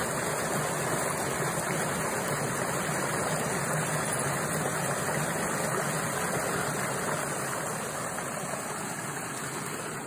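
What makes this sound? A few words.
rushing water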